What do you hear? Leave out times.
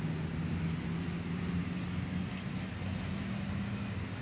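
Road traffic: a steady rush of passing vehicles.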